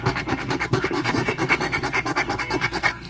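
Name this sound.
scratch-off ticket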